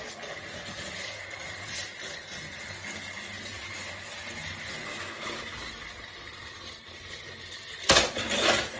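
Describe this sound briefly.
A battery-powered Thomas TrackMaster toy engine switched on and running along plastic track, a steady small-motor whine with the rattle of wheels on the track.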